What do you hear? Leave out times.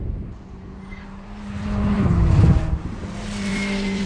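Ferrari F8 Tributo's 3.9-litre twin-turbo V8 running hard at speed.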